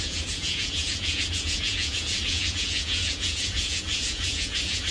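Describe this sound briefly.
Fine-grit (320) foam sanding block rubbed in quick circular strokes over the yellowed plastic cover of a solar light, working out the sanding scratches.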